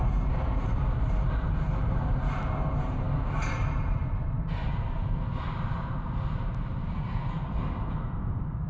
Gdańsk, Polska - ikm piknik
Nagrania dokonano podczas Pikniku realizowanego przez Instytut Kultury Miejskiej. Do nagrania wykorzystano mikrofony kontaktowe.